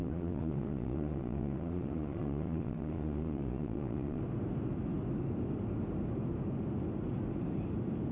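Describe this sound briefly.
Steady cabin noise of a Boeing 737-700 in flight, heard from a window seat over the wing: a deep, even drone of its CFM56-7B turbofan engines and the airflow past the fuselage.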